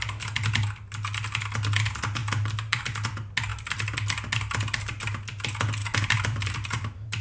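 Keychron K2 mechanical keyboard being typed on with both hands: rapid, continuous key clacking, broken by a few brief pauses.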